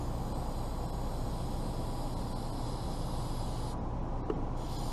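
Aerosol can of Flex Seal rubber sealant spraying onto an RV roof seam with a steady hiss. The hiss stops for under a second about four seconds in, then starts again. A steady low rumble runs underneath.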